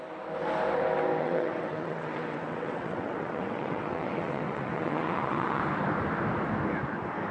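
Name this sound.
train horn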